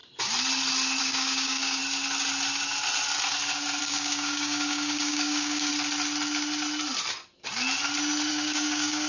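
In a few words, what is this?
spice grinder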